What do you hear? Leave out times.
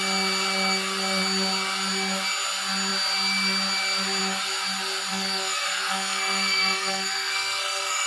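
Corded electric palm sander running steadily while sanding dried body filler on a car door: a continuous motor hum over the rough hiss of sandpaper on filler, the hum dipping briefly now and then as the pad is pressed and shifted.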